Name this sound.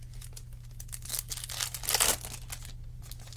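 card pack wrapper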